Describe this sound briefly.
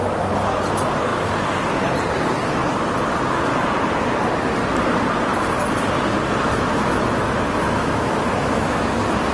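Steady street traffic noise, an even rumble and hiss throughout.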